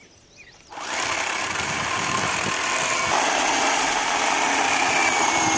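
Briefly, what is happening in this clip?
Bosch electric chainsaw cutting through a log.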